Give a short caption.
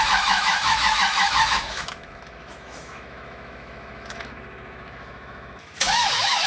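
Starter cranking a freshly rebuilt Pontiac 400 V8, stroked to 470, on its first fire.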